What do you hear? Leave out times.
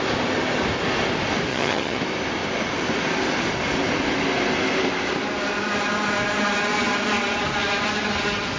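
Electric-locomotive-hauled passenger train rolling past at steady speed: a continuous rumble and rattle of coach wheels on the rails.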